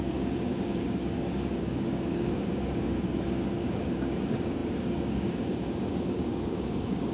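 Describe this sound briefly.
JCB backhoe loader's diesel engine running steadily as the backhoe arm digs into rocky hillside soil.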